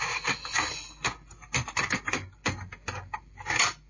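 Sheet-metal top cover of a satellite receiver being worked loose and lifted off its chassis: a rapid run of clicks, scrapes and rattles, with a sharper knock near the end.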